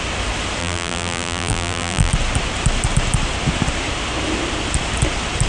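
Stylus tapping and scratching on a tablet surface while handwriting, a string of small irregular clicks over a steady hiss.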